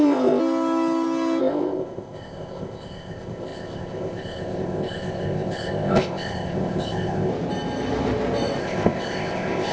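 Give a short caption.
Locomotive 8218's horn sounds two blasts.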